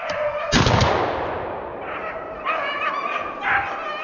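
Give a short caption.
Hunting dogs baying in long, repeated howls as they run a rabbit.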